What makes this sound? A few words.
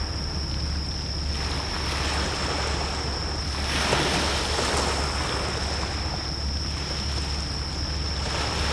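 waves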